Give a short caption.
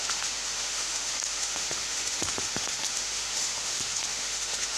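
Rain falling on forest foliage: a steady high hiss with irregular close drops ticking through it.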